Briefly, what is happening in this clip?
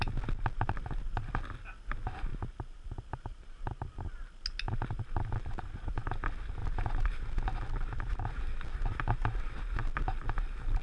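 Low rumble and irregular knocks and rattles of a harness-mounted action camera jostled as the dog walks, with wind buffeting the microphone.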